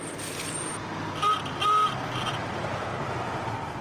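Vintage Rolls-Royce motor car running slowly as it draws up, with its horn sounded in two short toots about one and a half seconds in and a fainter third just after.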